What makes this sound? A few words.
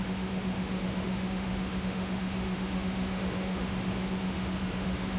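machine hum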